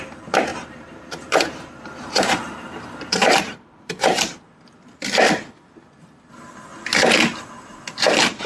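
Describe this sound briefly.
Kitchen knife chopping runner beans on a wooden cutting board.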